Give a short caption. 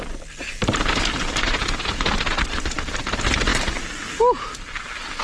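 Mountain bike descending a rough, wet trail at speed: wind buffeting the microphone with a heavy low rumble, over a constant clatter of sharp knocks as the bike rattles over roots and rocks.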